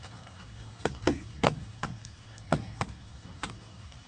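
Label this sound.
raindrops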